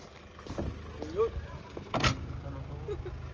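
A van's engine running steadily at idle, with a few knocks and one loud clunk about halfway through as people climb into the vehicle.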